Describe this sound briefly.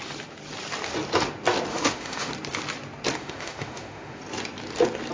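Clear plastic wrapping crinkling and rustling in irregular bursts as a bathroom scale is slid out of its bag.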